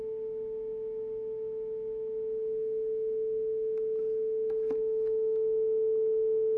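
Steady single-pitch test tone played through a speaker driven by the repaired left rear channel of a JL Audio 300/4 car amplifier. It gets somewhat louder partway through, and there are a couple of faint ticks. The channel that was blown is passing signal again.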